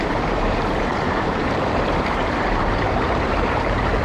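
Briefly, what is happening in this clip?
Shallow creek water running steadily over rocks.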